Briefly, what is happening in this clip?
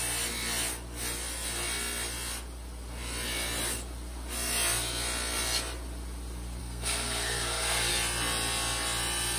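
Bench buffer's motor running steadily while a stabilized-wood knife handle is pressed against the spinning buffing wheel, giving a hissing rub; the rub drops away briefly several times as the handle is lifted off and repositioned, leaving the motor hum.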